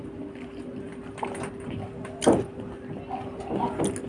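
Close-miked mouth sounds from an eater at the end of a meal: a few sharp lip smacks and clicks, the loudest about halfway through and two more near the end, over a steady faint hum.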